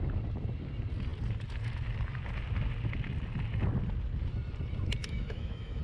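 Wind buffeting the microphone over the rumble of mountain bike tyres rolling off wooden footbridge planks and onto a gravel track. There are scattered clicks and a few sharp ticks about four and a half seconds in.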